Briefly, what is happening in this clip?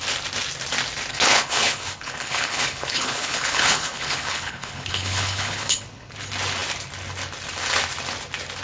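Clear plastic packaging crinkling and rustling as it is handled and pulled off a metal bar.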